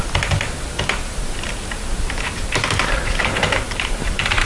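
Typing on a computer keyboard: uneven runs of quick key clicks with short pauses between them.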